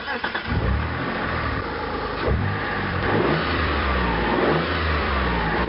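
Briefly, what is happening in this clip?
A motor revving up and down repeatedly.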